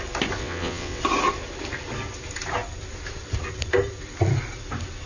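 Irregular light knocks, taps and scrapes of a small container and a wooden spoon against an earthenware pot as thick coconut paste is scraped in and stirred into the curry, with a few louder knocks between about three and a half and four and a half seconds in.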